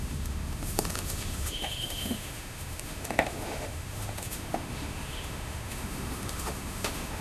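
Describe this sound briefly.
Scattered light taps and clicks of peeled onions and a knife being handled on a steel plate.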